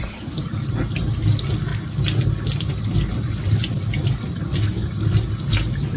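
Kitchen tap running into the sink, water splashing over poblano chilies being rinsed under it, with a few light clicks.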